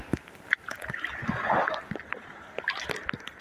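Small waves of surf washing up over the sand and draining back, with scattered sharp taps and clicks.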